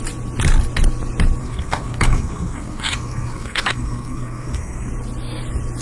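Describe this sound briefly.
Handling noise from the recording phone or camera being picked up and repositioned.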